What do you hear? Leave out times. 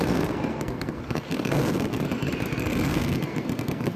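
Fireworks display.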